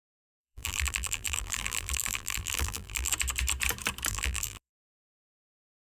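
Rapid typing on a computer keyboard, a dense run of key clicks over a low hum, starting about half a second in and stopping about four seconds later.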